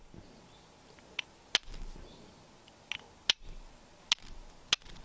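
Steel fire striker struck against a flint held with char cloth: about seven sharp clicking strikes at uneven intervals, each scraping sparks off the steel. The flint is being struck on a poor corner that sends the sparks the wrong way.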